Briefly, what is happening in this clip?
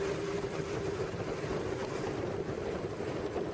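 Honda CBX1000's air-cooled inline-six engine running at an even cruising speed, its steady multi-toned exhaust note holding pitch, with wind noise over the microphone of a vehicle pacing the bike.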